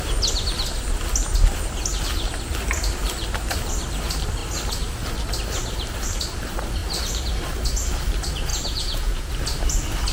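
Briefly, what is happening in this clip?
Outdoor park ambience.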